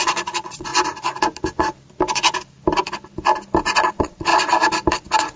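Felt-tip marker writing in cursive on a sheet of paper: quick scratchy pen strokes in bursts, with short pauses between words.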